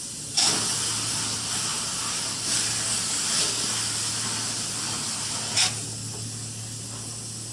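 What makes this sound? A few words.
spray foam gun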